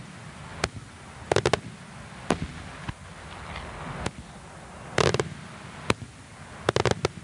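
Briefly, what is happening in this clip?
Daytime aerial fireworks: an irregular, rapid string of sharp bangs from shells bursting in the sky.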